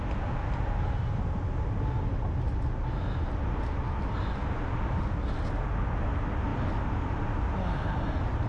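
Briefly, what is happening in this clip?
Wind rushing and buffeting over the microphone with tyre noise from an electric bicycle riding along a bike path, steady throughout.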